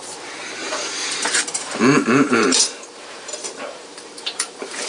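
Steak knife and fork scraping and clinking on a ceramic dinner plate while cutting into a steak, with a louder wavering sound about two seconds in that ends in a sharp clink, then a few lighter clicks.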